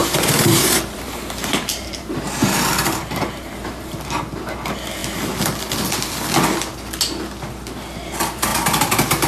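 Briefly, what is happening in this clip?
A box cutter scraping and slicing through the packing tape and cardboard of a shipping box, in uneven stretches of rapid scratchy clicking.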